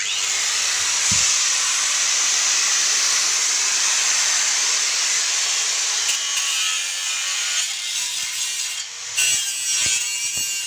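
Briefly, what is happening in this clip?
Bosch GWS 060 angle grinder with its abrasive disc grinding and cutting into steel, a loud hissing grind.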